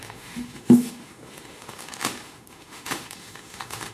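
Plastic courier mailer bag crinkling and rustling as it is handled and torn open by hand, in irregular crackles with a sharper, louder one about a second in.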